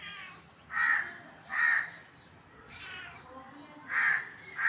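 Tabby cat meowing over and over in short, harsh meows, about six in all, four of them loud, roughly one a second.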